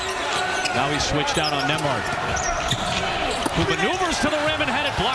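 A basketball bouncing on a hardwood court amid the sounds of a live game, with players' indistinct voices calling out over it.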